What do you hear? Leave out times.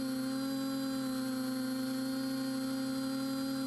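TBS Discovery quadcopter's NTM brushless motors and propellers whining at a steady pitch in flight.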